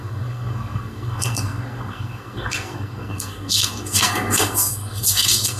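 Fine-tipped tweezers picking at a small sheet of laser-cut seatbelt buckles: a few faint ticks, then a cluster of quick clicks and scratchy rustles a little past halfway. A low steady hum sits underneath.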